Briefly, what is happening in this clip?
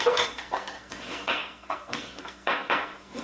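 Hand screwdriver snugging down screws in a grab bar's metal mounting flanges: irregular clicks and scrapes of metal on metal as the screws are turned.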